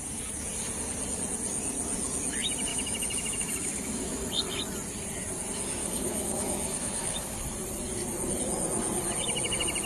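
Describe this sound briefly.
Birds chirping and calling over a steady outdoor hiss.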